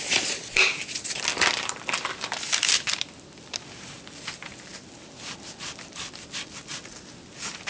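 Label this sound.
parchment paper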